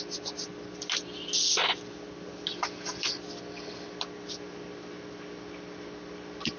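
Scattered small clicks and taps of a clear acrylic stamp block being inked and pressed onto card stock, with a sharper click about a second in and a brief rustle of paper just before two seconds. Under it a faint steady hum.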